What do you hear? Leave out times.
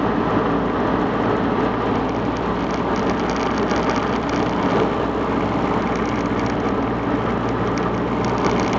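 Cessna 150's Continental O-200 four-cylinder engine and propeller droning steadily, mixed with rushing airflow noise, as the light aircraft descends on approach to land.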